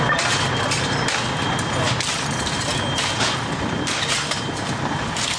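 Fire engine running steadily, with a thin steady high tone over it and scattered sharp knocks and cracks.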